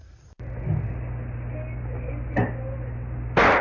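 Steady mains hum picked up by a home security camera's microphone, with a faint click about two and a half seconds in. Near the end comes a sudden, very loud burst: a soda can bursting.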